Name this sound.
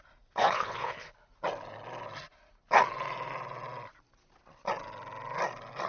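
dog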